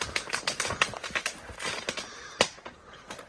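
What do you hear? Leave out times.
Belgian Malinois dogs panting hard after a long trot.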